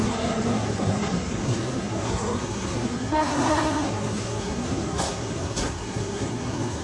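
Rumble and clatter of two Indian Railways passenger trains passing close side by side, wheels knocking over rail joints, with a short train horn blast about three seconds in.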